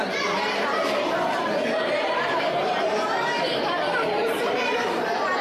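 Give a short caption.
Many people talking at once: steady, overlapping chatter of a gathered crowd in a large room.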